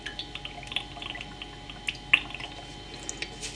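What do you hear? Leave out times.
Liquid fuel squirted from a plastic squeeze bottle into a small stainless steel cup stove: faint, irregular drips and little splashes, coming in spurts.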